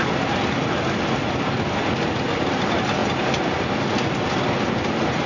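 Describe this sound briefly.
Steady cabin noise of a jet airliner landing, with its engines and rushing air heard from a window seat as it rolls down the runway.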